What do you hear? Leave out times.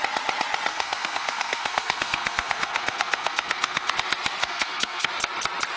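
Kitchen knife rapidly chopping celery on a cutting board.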